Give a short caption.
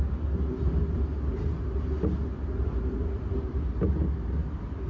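Osaka Metro 30000 series subway train running in the tunnel, heard from the front.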